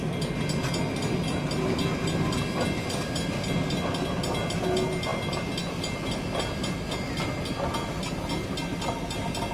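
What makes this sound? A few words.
train; gunshots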